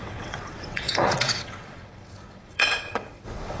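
Whiskey poured from a bottle into a glass tumbler over ice, with glass clinks: a sharp knock about a second in and a ringing clink near three seconds.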